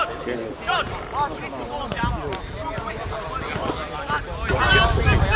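Scattered voices of players and spectators talking and calling across an open sports pitch. Wind rumbles on the microphone near the end.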